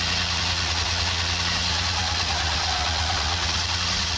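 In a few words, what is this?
ATV engine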